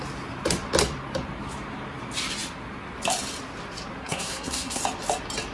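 A plastic food-processor bowl being tipped and knocked against a plastic container to empty out dry breadcrumbs: a couple of sharp plastic knocks about half a second in and again near the end, with short dry rustles of crumbs sliding and falling in between.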